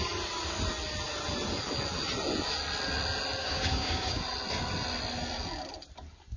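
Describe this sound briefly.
Motorised hoist on the truck lifting a skinned bull carcass on its hook.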